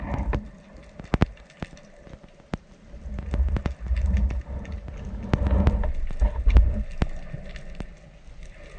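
Underwater sound picked up by a camera as a spearfisher creeps along a rocky seabed: scattered sharp clicks with a low rumble of water movement, strongest through the middle.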